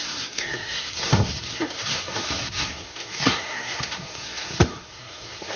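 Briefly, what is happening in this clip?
Handling noise under a sink: a cloth rag rubbing on copper pipe to wipe off excess soldering flux, with rustling and scattered sharp knocks as tools and pipework are handled.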